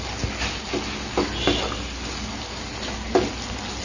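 A spatula stirring ridge gourd fry in a pan as the spice powder is mixed in. It is faint, with a few short scrapes over a soft sizzle.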